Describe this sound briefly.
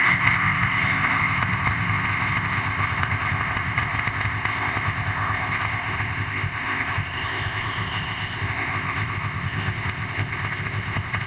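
MikroKopter QuadroKopter XL quadcopter's electric motors and propellers humming steadily, heard from the GoPro mounted on the craft.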